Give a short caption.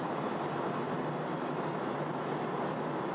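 Steady airliner cabin noise at cruising altitude: the even rush of the engines and the airflow around the fuselage, heard from inside the cabin, unchanging in level.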